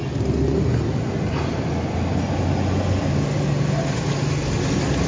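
Honda TMX155 single-cylinder four-stroke engine idling steadily, its pitch shifting slightly a little before three and a half seconds in.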